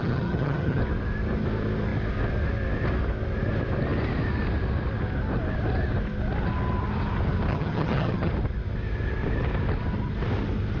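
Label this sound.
wind noise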